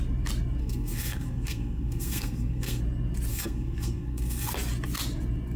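Yu-Gi-Oh trading cards being flipped through one by one in the hand, each card slid off the stack with a short papery flick. The flicks come irregularly, two or three a second, over a steady low hum.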